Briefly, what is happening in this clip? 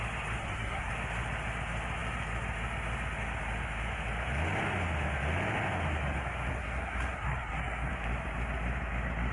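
1947 Ford Super Deluxe's 239 cubic inch flathead V8, fitted with Offenhauser heads and a Holley four-barrel carburettor, idling steadily.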